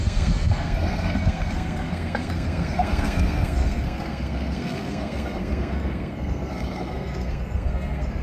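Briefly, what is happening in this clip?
River water gurgling and rippling.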